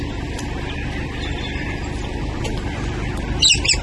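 Steady low outdoor rumble, with a bird giving two short, high chirps close together near the end.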